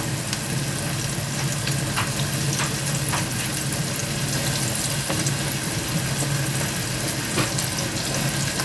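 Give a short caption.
Floured chicken pieces deep-frying in hot oil in a wok: a steady sizzle with a few faint clicks.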